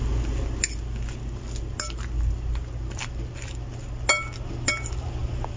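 Metal fork clinking against a bowl while tossing sliced eggplant in its coating: a few sharp clinks, each ringing briefly, over a faint steady hum.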